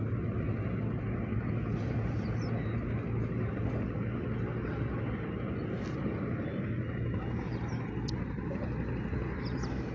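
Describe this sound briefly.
A steady low motor hum under a continuous rushing noise, with a few faint clicks.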